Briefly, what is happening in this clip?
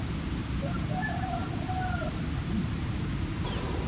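Birds calling.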